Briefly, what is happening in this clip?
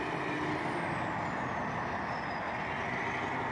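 Heavy diesel engines of a Caterpillar 775E haul truck and a Caterpillar 988F wheel loader running close by as the loader works the rock pile.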